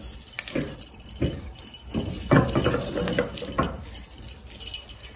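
Silicone spatula scraping and knocking around a stainless steel saucepan in irregular strokes while stirring melting white chocolate, with the loudest knock near the end. Light jingling from small bells is mixed in.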